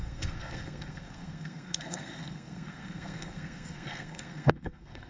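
Wind rumbling on the microphone and handling noise from a baitcasting rod and reel as a hooked bass is brought in to the bank, with scattered sharp clicks. A loud sharp knock comes near the end, after which the sound goes almost quiet for a moment.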